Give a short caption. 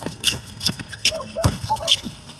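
A basketball dribbled on an outdoor asphalt court: repeated sharp bounces at an uneven pace as players work the ball, with players' voices calling out in the background.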